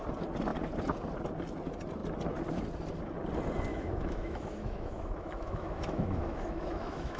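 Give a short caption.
Trax e-bike rattling and bumping down a rough dirt singletrack, with a steady rumble of tyres and frame over stones and ruts. The brakes squeak briefly.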